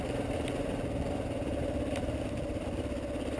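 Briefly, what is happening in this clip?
Dual-sport motorcycle engine running steadily while riding a rough dirt trail, its note holding fairly even with only small shifts.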